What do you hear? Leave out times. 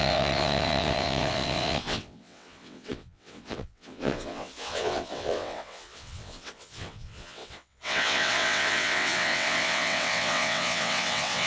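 Ryobi cordless drill spinning an ice auger down through lake ice.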